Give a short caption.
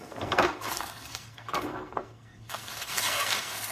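Scraping and rustling with a few sharp clinks as someone crawls under a car and handles an oil drain pan and hand tools.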